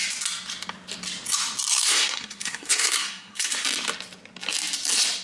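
Thin protective plastic film crinkling and crackling as it is handled and peeled off a small plastic USB-to-Ethernet adapter, a run of sharp, irregular crackles.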